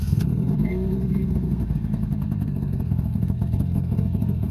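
Snowmobile engine running loud and steady, its pitch rising slightly in the first second before holding even.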